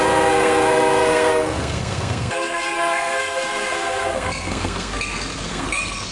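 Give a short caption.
Freight train rumbling past on the rails.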